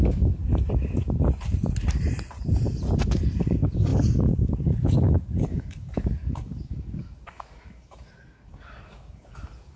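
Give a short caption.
Rapid running footfalls on a concrete sidewalk, heard from a phone carried by someone jogging, with low rumbling and thumps from the shaking microphone.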